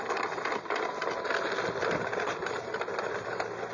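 Plastic toy push lawn mower rattling as it rolls over wood-chip mulch, with a busy, steady run of small clicks.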